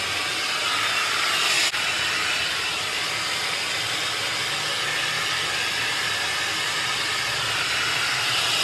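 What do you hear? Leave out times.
Handheld hair dryer blowing steadily while drying hair, a continuous rush of air that swells and eases slightly in places.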